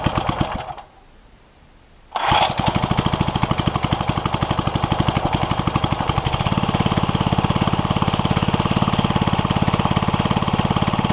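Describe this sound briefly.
Old Briggs and Stratton single-cylinder engine on a wheeled string trimmer being started.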